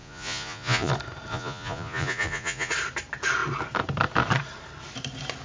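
Hard plastic transforming robot toy being handled: a run of irregular short clicks and snaps as its parts are pushed and set into place.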